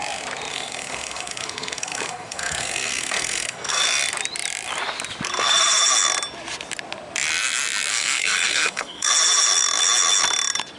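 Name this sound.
fishing reel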